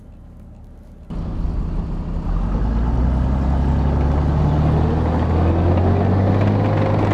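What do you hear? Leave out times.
Tracked FV432 armoured personnel carrier running on the move: a steady engine drone with clattering steel tracks and thin squeals from the running gear.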